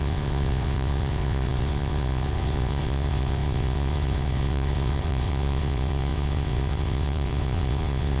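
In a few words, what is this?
engine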